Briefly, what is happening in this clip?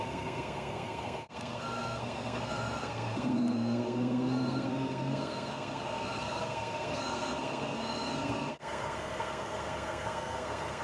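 Fire department vehicles' engines idling with a steady hum.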